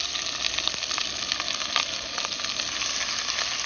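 Chunks of iguana meat frying in hot oil in a stainless steel pot: a steady sizzle with fine crackling that starts suddenly.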